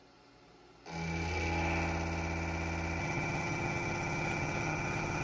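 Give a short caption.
Haas CNC vertical mill.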